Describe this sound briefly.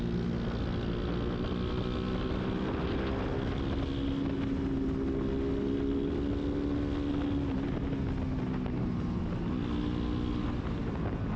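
Sport motorcycle engine running under load while riding. Its pitch rises and falls with the throttle.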